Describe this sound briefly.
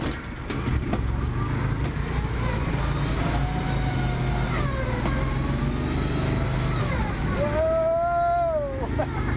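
Off-road vehicle engine running under load while driving through mud, its pitch rising and falling as the throttle changes.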